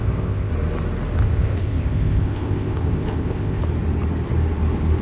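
Large outboard motors idling as a center-console boat passes at slow speed, a steady low burble.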